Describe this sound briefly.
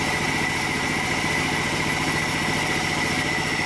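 Vertical band sawmill running, its blade ripping lengthwise through a log being fed along the table, with a steady high whine over the cutting noise.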